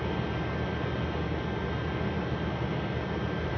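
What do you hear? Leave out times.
A steady, loud mechanical drone with a thin high whine running through it, unchanging throughout, with a few brief clicks and rustles of plastic bin bags being handled.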